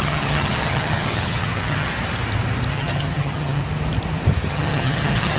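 Storm wind buffeting the microphone in uneven gusts, over the hiss of car tyres passing on the rain-soaked road.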